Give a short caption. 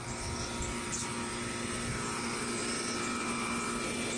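A steady machine drone holding a constant hum over an uneven low rumble.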